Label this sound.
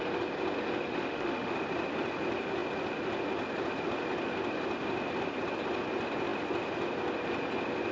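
diesel locomotive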